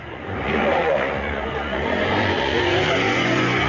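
A motor vehicle's engine running close by. It swells in about half a second in and holds loud, its pitch climbing slowly.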